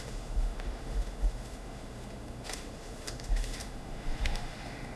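A few light, sharp clicks and taps at irregular intervals, from hands handling things on the table.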